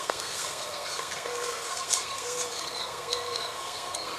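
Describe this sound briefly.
Wild turkeys (jakes) calling faintly in short soft notes, over a steady faint high tone.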